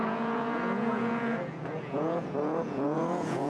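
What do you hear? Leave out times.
A pack of 1660 Modified stock cars racing, several engines running hard at once and revving up and down in pitch as the cars lift and accelerate through the corners.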